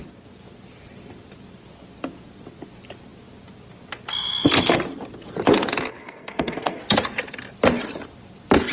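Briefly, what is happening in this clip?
Scattered clacks and knocks of hard plastic toy hockey figures and a puck on a Playmobil tabletop hockey rink, coming in clusters with quiet gaps.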